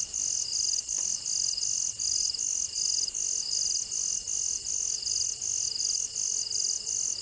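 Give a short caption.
Night insects calling.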